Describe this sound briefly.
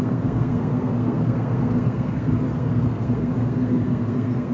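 Car driving, heard from inside the cabin.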